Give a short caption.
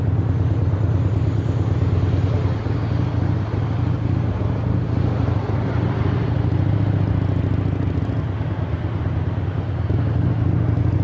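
Motorcycle engine running steadily with an even, low rumble.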